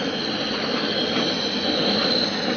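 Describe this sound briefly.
Propane-fed Trangia gas burner running with a steady hiss under a billy can of water, with a few light metallic clicks as a folding metal windscreen is set around the stove.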